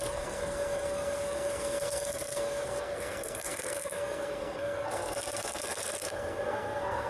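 Stick (MMA) arc welding on a steel profile-pipe corner: four short bursts of arc crackle, each under a second long, as tack welds are struck. A steady whine runs underneath.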